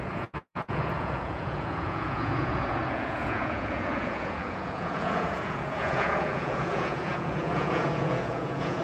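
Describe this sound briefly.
Jet engines of a twin-engine narrowbody airliner on final approach: a steady rumble and rush.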